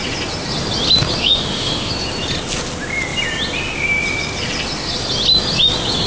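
A songbird singing the same short phrase twice, each time a few stepped notes and a held note, then two quick upward-sweeping whistles that are the loudest part. Faint steady hiss beneath.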